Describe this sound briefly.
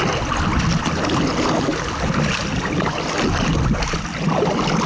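Sea kayak paddled hard: a double-bladed paddle splashes into the water on each stroke, over a steady rush of water past the hull and spray off the bow.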